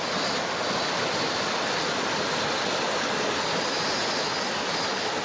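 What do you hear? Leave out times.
Mountain stream cascading over and between boulders.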